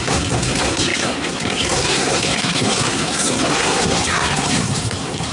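Kitchen tap running steadily into a stainless steel sink as laver seaweed is rinsed by hand in a metal colander, with water splashing and trickling.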